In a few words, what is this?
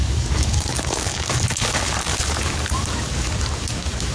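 bead slime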